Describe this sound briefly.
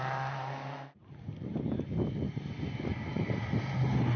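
Rally cars driven flat out on a tarmac stage, one after another. Their engines rev high and their pitch rises and falls sharply as they shift gears and brake into bends, with abrupt changes where one car's pass gives way to the next.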